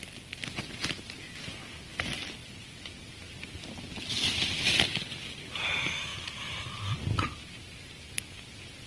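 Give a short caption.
Footsteps and rustling on the forest floor among young pines: scattered faint snaps and crackles of twigs and dry leaves.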